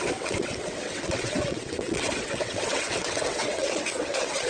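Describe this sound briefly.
Indistinct distant voices of people, with wind on the microphone and scattered clicks and knocks.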